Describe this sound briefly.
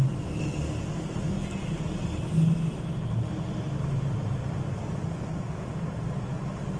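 Steady low background hum, with a few faint soft pats and rustles of hands dredging chicken pieces in flour and egg batter.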